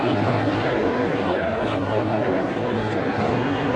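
Dirt-track modified race cars' engines running on the oval during the feature, a steady loud drone, with voices over it throughout.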